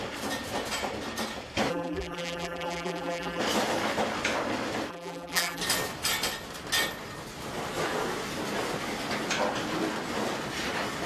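Folding metal deck of an Edwards livestock trailer being swung up by hand: the checker-plate panel and its frame clanking and rattling, with a run of sharp metal knocks about halfway through.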